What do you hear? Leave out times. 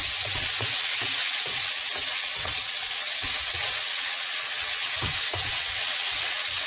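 Oyster mushrooms and garlic sizzling in margarine in a frying pan while a wooden spatula stirs them, tapping and scraping against the pan.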